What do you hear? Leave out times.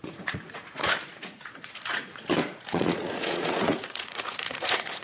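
Thin white wrapping paper around a small toy figure being unwrapped and crumpled by hand: irregular crinkling and rustling with scattered louder crackles.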